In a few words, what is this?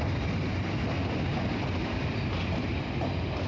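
train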